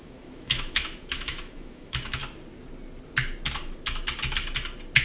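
Computer keyboard typing, keystrokes in short runs with brief pauses between them, as an email address is entered.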